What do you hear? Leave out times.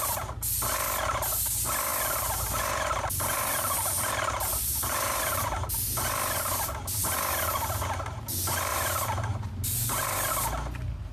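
Graco Magnum X5 airless paint sprayer spraying cedar stain.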